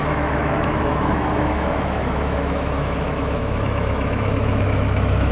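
Classic American car's engine running with a steady low rumble as the car drives toward the microphone, growing louder over the last couple of seconds.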